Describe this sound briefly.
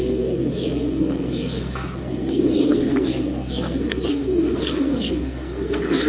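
A flock of domestic Van pigeons cooing continuously in a low, warbling murmur, with many short high chirps over the top.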